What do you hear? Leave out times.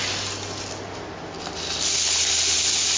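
One-millimetre activated carbon beads poured from a plastic bucket into a clear Deltec FR-509 carbon reactor tube, filling it to the top.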